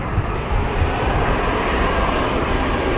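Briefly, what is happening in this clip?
Airbus A350 XWB's twin Rolls-Royce Trent XWB turbofans heard as the jet passes low overhead.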